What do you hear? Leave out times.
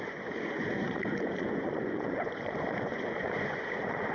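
Choppy sea water sloshing and slapping against a sea kayak's hull.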